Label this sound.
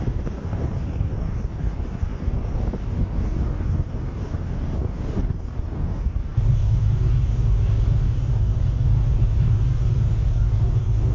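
aircraft engine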